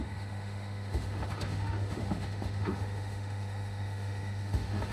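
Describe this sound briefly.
Automatic lip gloss tube filling, plugging and capping machine running: a steady motor hum with irregular mechanical clicks and clacks from its moving parts.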